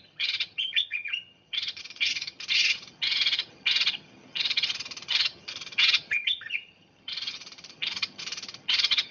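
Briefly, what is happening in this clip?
Caged bulbul giving fast chattering 'rik' calls: quick runs of short falling notes alternate with harsh clicking rattles, in repeated bouts with brief pauses. This is the aggressive scolding call a decoy male directs at a rival or captive bird.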